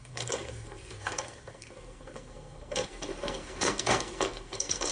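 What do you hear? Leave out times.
Plastic toy train cars being handled: irregular clicks, taps and short rattles as the cars are turned over and set down.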